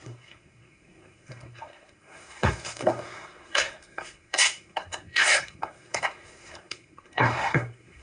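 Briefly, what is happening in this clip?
Kitchen knife chopping a white onion on a wooden cutting board.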